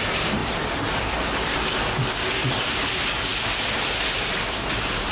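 Paper towel wiping a wooden tabletop, a steady rubbing hiss.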